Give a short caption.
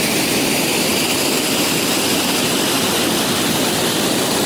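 Waterfall pouring onto a beach: a steady rush of falling and splashing water.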